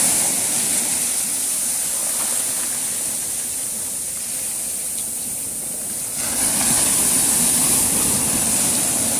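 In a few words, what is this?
surf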